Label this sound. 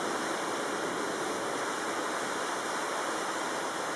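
wind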